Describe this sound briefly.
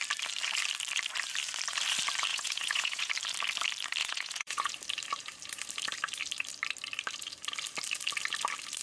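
Centipedes frying in hot oil in a pan over a wood fire, a dense sizzling and crackling.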